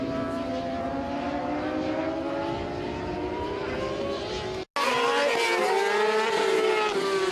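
Supersport racing motorcycle engines at high revs, their pitch climbing steadily as the bikes accelerate. After a brief dropout about four and a half seconds in, the engine sound comes back louder, with several pitches shifting as the bikes pass close.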